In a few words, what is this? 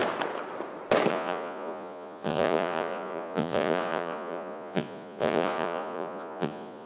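fireworks battery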